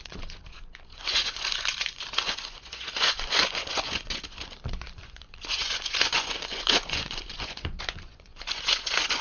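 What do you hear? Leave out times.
Foil baseball-card pack wrappers being torn open and crumpled by hand, in repeated crinkling bursts.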